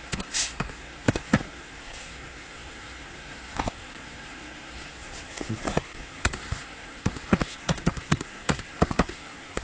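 Computer keyboard keys clicking as a password is typed, in uneven runs with a lull of a couple of seconds early on. A steady hum sits underneath.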